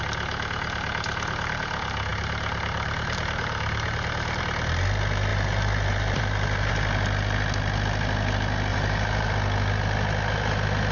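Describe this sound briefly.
Goldoni Ronin 50 compact tractor's diesel engine running steadily while it pulls a forestry trailer loaded with logs.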